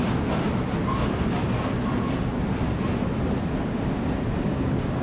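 Freight train of open-top gondola wagons rolling past at speed, its wheels running on the rails with a loud, steady rumble and rattle.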